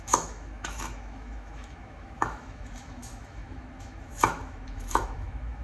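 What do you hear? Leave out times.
Water splashing as vegetables are washed by hand in a plastic basin in a sink.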